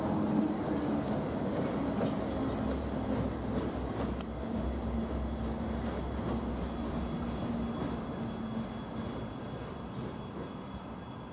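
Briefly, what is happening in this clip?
TEM7A diesel shunting locomotive and freight wagon rolling past: the diesel engine's steady drone with wheels clicking over rail joints and points, fading slowly as the locomotive moves away.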